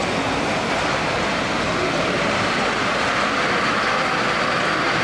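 Steady running noise of radio-controlled model trucks driving past, over the general hum of a busy exhibition hall, growing slightly louder toward the end.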